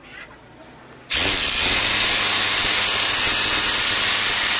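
Rotary hammer drill boring into a concrete paving block with a masonry bit, test-run after a piston replacement. It starts faintly, then cuts in loud about a second in and runs steadily.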